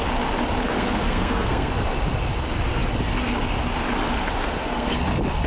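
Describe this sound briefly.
Wind buffeting the microphone of a camera carried on a mountain bike while riding, with steady tyre rumble on the trail and scattered knocks and rattles from the bike going over rough ground.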